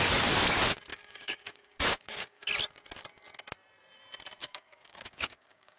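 A cordless drill runs on a screw in wood for about a second, then gives a shorter burst about two seconds in. After that come scattered light knocks and scrapes as the wooden seat pieces are handled.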